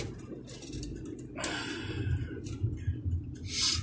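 Inside a car driving slowly: a steady low rumble of engine and tyres on the road, with a brief rush of noise about one and a half seconds in and a louder one near the end.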